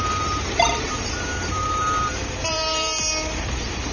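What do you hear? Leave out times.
Heavy mining machinery running with a steady low engine rumble.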